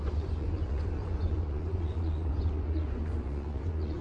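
Outdoor city ambience: a steady low rumble of wind on the microphone and distant traffic, with a few faint high chirps.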